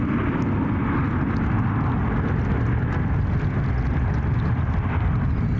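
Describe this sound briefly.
Airbus A350's jet engines, a steady loud rumble from the airliner passing the runway.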